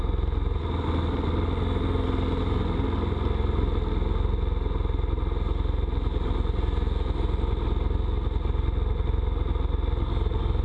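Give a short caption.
A pit bike engine idling steadily while the bike stands still. Another pit bike's engine is heard more faintly, rising in pitch a couple of times as it rides around the track.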